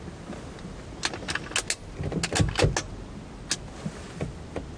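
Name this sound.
clicks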